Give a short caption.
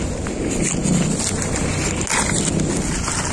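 Wild greens being picked by hand among wet grass: faint rustling with about six short, sharp snaps and tears as stems are broken off.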